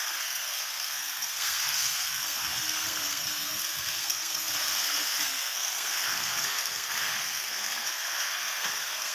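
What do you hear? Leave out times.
Heavy rain pouring down in a downpour, a loud steady hiss that keeps up throughout.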